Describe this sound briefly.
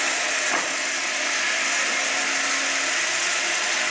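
Multi-blade rip saw running steadily under load as a wooden board is fed through it on its belt conveyor, the blades ripping the board into strips with a loud, even noise.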